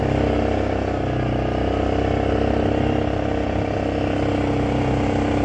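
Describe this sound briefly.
ATV (four-wheeler) engine running steadily while riding along a grassy trail.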